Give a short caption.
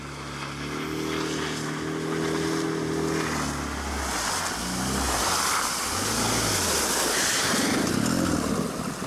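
Suzuki DF20A two-cylinder four-stroke outboard driving an inflatable PVC boat at speed, growing steadily louder as it approaches.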